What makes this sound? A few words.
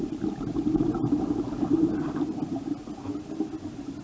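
diver bubbles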